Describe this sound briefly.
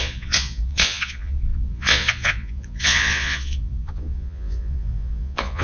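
Diecast toy cars being handled in a toy box.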